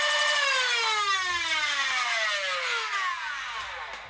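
Nerf Stryfe's flywheel motors whining at full speed, then, about half a second in, winding down in a steadily falling whine until they stop.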